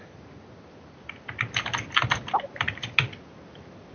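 Typing on a computer keyboard: a quick, irregular run of key clicks starting about a second in and stopping about two seconds later.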